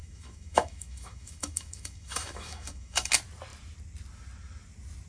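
Kitchen knife chopping through a fish's tail on a wooden cutting board: a few sharp knocks of the blade on the board, the loudest about half a second in, with more between two and three seconds in.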